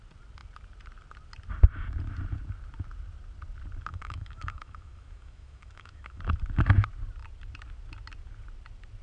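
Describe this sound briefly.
Wind rumbling on the microphone of a camera carried outdoors.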